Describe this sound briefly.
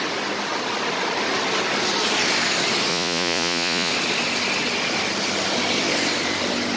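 Busy city street traffic: cars and small motorcycles drive past one after another over a steady rush of tyre and engine noise.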